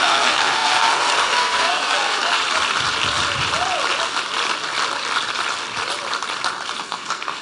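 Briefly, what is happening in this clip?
Large audience laughing and applauding.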